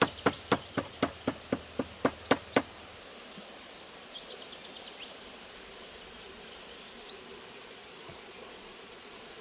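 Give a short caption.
Wooden mallet pounding slices of raw lamb fat flat on a round wooden chopping board.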